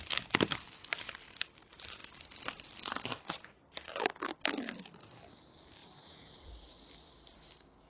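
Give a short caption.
Clear protective plastic film being peeled off a 3D printer's glass door and front panel: irregular crackling, crinkling and tearing.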